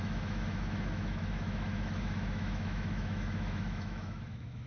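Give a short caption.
Boat engine running with a rapid, even low pulse.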